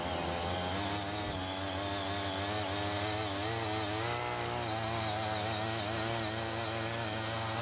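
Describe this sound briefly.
Small air-cooled two-stroke mini tiller engine running steadily under load as its tines churn soil that is frozen below the surface, the pitch wavering slightly.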